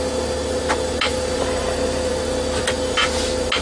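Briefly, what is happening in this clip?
Steady hum of an old 486 PC running, with a few short, scattered clicks as keys are pressed on its keyboard.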